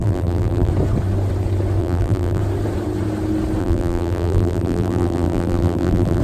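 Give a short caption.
Outboard motor of a small aluminium boat running under way.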